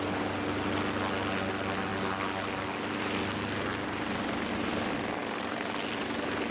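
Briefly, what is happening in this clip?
Schweizer 300C light helicopter's piston engine and rotors running.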